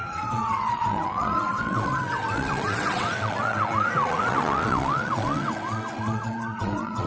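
Several police sirens wailing together: one fast yelping siren rising and falling about three times a second over slower wails that glide up and down, with a low steady drone underneath.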